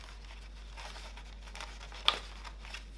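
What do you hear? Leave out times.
Paper sheets rustling and crinkling as they are handled, with a few light clicks.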